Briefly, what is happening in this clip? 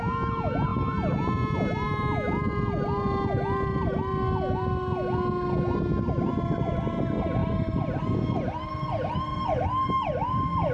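Fire engine sirens sounding together.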